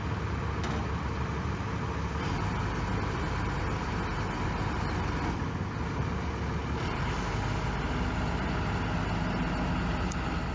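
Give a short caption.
Ford F450's 7.3-litre V8 diesel engine running steadily at a fairly even speed.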